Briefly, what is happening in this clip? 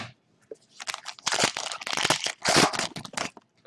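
Trading cards being handled and flicked through, with short sharp card clicks.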